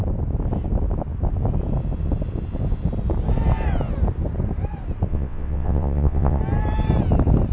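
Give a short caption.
Micro quadcopter's tiny Racerstar 1306 brushless motors on a 3S battery whining overhead. The pitch rises and falls in repeated sweeps as it is throttled and flies past.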